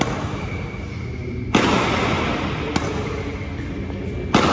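Yonex Astrox 88S Pro badminton racquet striking a shuttlecock in a rally: two loud, sharp hits about three seconds apart, each ringing on in the hall's echo, with a fainter hit from the far end of the court before each.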